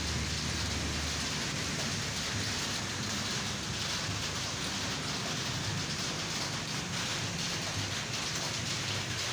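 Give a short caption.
Heavy rain falling steadily, heard from inside an open-fronted shop.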